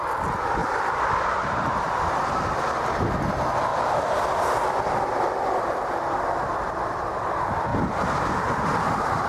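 Jet airliner engines at taxi power: a steady rushing whine over a low rumble that swells and eases slowly.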